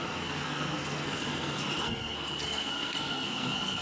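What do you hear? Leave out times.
Greater Anglia Class 720 electric train with a steady high electric whine as it runs in and slows at the platform.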